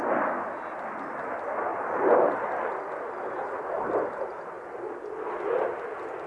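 Jet noise from an F-16A fighter flying a display routine: a rough, crackling rumble that swells and eases every couple of seconds as the jet manoeuvres.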